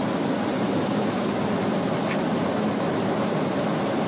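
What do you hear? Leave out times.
Cockpit noise of a Cessna 208B Caravan in flight: the single turboprop engine and propeller running in a steady, dense drone with a faint hum through it.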